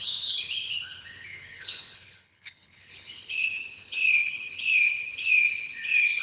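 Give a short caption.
Small songbirds chirping and singing: many short, quick notes and trills.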